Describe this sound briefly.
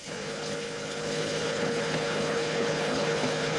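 Underground coal-mine machinery running with a steady pitched motor drone and a noisy rush.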